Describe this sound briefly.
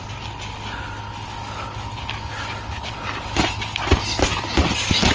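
Boxing sparring on a dirt floor.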